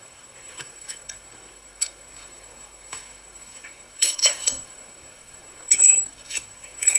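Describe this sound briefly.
Metal fork clinking and scraping against plates in scattered short clatters while food is moved from one plate to another.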